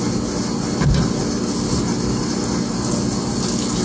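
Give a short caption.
A glass mixing bowl being handled over a counter while proofed bread dough is turned out of it onto a floured mat.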